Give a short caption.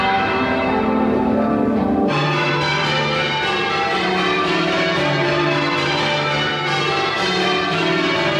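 Many church tower bells, swung full circle on their wheels, ringing at once in overlapping patterns.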